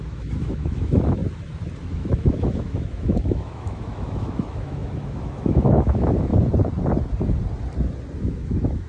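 Wind buffeting the phone's microphone in uneven gusts, a low rumble with the strongest gust about five and a half to seven seconds in.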